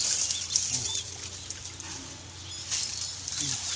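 Soft sloshing and splashing of pond water as a man moves about in it, loudest in the first second, with a few faint high bird chirps.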